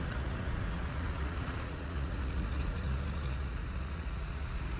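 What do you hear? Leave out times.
Heavy earthmoving machinery's diesel engine running steadily.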